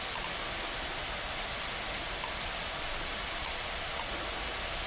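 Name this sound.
computer mouse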